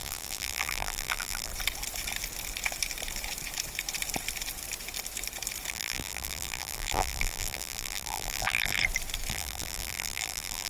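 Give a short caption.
Muffled underwater sound heard through a camera's waterproof housing.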